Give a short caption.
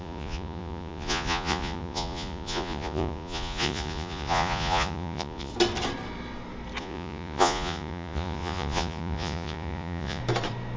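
Raw crab shells clacking against a stainless steel pan as they are laid in one by one.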